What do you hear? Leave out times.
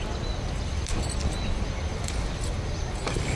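Green chilli pods snapped off a chilli plant by hand.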